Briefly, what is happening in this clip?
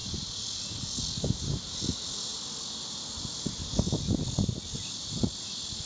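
Insects shrilling steadily in a high band.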